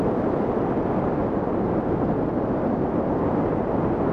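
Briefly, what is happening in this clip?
Steady rush of wind across the microphone as the hang glider flies through the air, an even noise that never changes in level.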